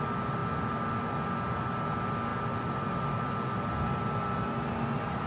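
Metro train noise: a steady rumble and hiss with a constant high whine, holding at an even level throughout.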